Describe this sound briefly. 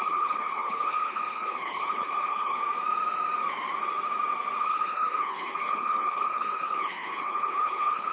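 Shark Sonic Duo floor cleaner running on setting one, buffing polish into hardwood with its polishing pad.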